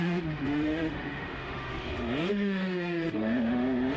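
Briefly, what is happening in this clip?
KTM 150 SX two-stroke motocross bike ridden hard, its engine revving up and dropping back again and again, about a dozen times, as it accelerates, shifts and slows for corners.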